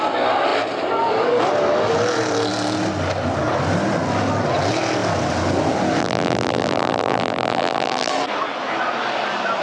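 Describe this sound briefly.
Speedway race cars on a dirt oval, engines running hard the whole time, their pitch rising and falling as cars pass and back off for the turns.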